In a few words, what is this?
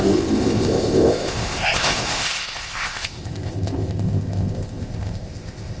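sizzling pan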